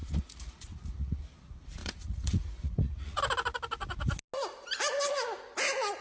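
Low wind rumble and handling knocks on a phone microphone, with a brief rapid pulsing sound about three seconds in. After a cut, a puppy whining in short high cries, each sliding down in pitch, three in quick succession.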